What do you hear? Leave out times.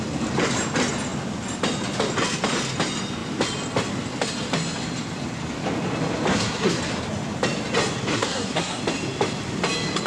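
Empty railroad flatcars of a CSX freight train rolling past close by: a steady rumble of wheels on rail, with regular clickety-clack clicks as the wheels cross the rail joints.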